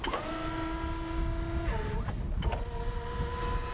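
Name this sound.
forklift hydraulic pump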